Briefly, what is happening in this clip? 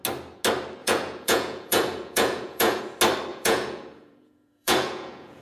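Hammer driving a steel roll pin into a bush hog's tail-wheel spindle: about eleven quick, evenly spaced metal-on-metal blows, each ringing briefly.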